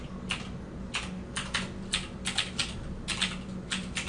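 Computer keyboard keys clicking in an uneven run of about a dozen keystrokes as a file name is typed, faint over a steady low hum.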